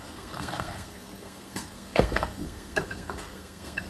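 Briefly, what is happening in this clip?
Hands tossing sliced summer squash in flour in a glass dish.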